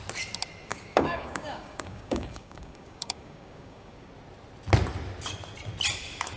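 Table tennis rally: a plastic ball clicking off rubber-faced paddles and bouncing on the table. There is a series of sharp knocks over the first couple of seconds, then a quieter stretch. Play starts again with a loud hit about five seconds in and more quick knocks.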